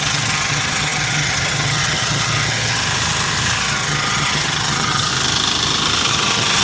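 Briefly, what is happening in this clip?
Portable rice thresher running steadily, driven by a small single-cylinder diesel engine, with a fast even chugging under a steady whine from the spinning drum.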